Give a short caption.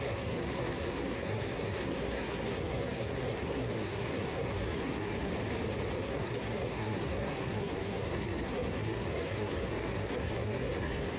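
Fast-flowing river water rushing steadily over a small cascade: an unbroken, even rush with no pauses.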